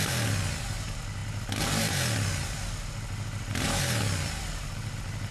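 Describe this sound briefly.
KTM 790 Duke's LC8c parallel-twin engine through its stock exhaust, heard onboard: it pulls along with wind noise.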